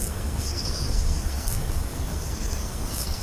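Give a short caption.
Rural outdoor ambience: a low, steady rumble with faint high chirps and ticks coming and going.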